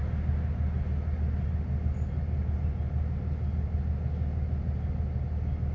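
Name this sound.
bus engine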